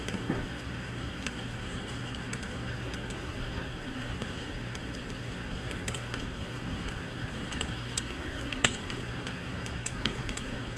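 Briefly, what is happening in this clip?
Wood fire in a firepit crackling, with irregular sharp pops and snaps that throw sparks, a few of them much louder than the rest.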